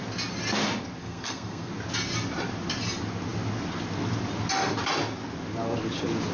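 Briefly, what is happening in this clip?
Large aluminium stockpots being handled and set down on a commercial gas range, metal clanking against metal in several sharp knocks, some in quick pairs and threes. A steady low hum of the kitchen runs underneath.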